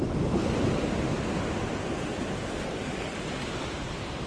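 Steady wash of sea surf at the shoreline, with some wind on the microphone.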